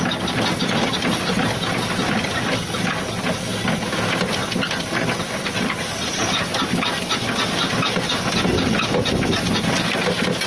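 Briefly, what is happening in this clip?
1911 Stanley Steamer steam car under way: a steady steam hiss with a dense, irregular patter of mechanical clicks and rattles as it drives along.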